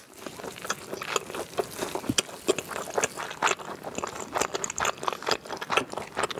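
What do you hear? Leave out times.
Close-miked eating sounds: biting meat off grilled, glazed pork back ribs and chewing it, a dense run of crisp, irregular crunches and clicks.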